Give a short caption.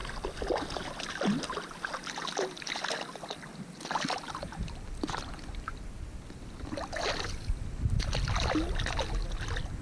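Repeated splashing of shallow water as a hooked mullet thrashes at the surface and is grabbed by hand.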